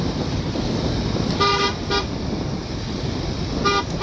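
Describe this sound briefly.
Car horn tooting in short beeps.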